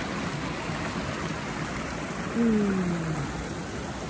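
Fast-running mountain river rushing steadily over rocks and fallen logs. A little past halfway there is a brief low hum that falls in pitch.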